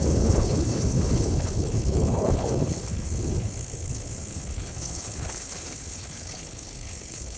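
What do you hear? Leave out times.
Bicycle rolling along a gravel road: tyre noise on the gravel with wind rumbling on the microphone.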